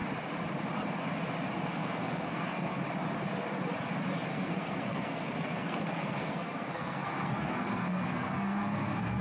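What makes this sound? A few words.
fire engine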